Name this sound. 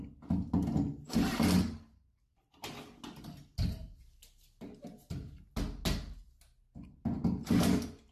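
cordless drill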